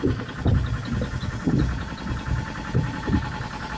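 Irrigation pump set running steadily with an even mechanical hum, under irregular low thumps.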